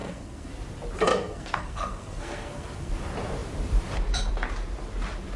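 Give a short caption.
Cups and dishes clinking and knocking now and then as a coffee tray is loaded and carried.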